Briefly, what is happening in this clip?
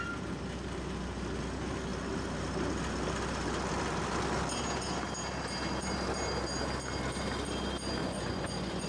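A 15-inch gauge diesel locomotive runs past with a low engine hum, hauling small freight cars that rumble and click over the rail joints.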